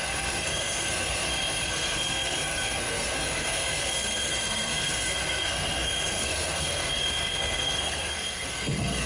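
Steam locomotive Canadian National no. 89, a 2-6-0, standing at a platform with steam up: a steady, loud hiss of escaping steam with a thin high tone running through it. A low rumble joins near the end.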